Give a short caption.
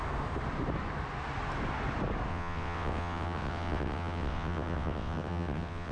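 Steady low rumble of idling vehicle engines and passing traffic while the car sits stopped at a light.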